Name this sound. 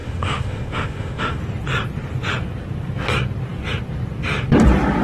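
dog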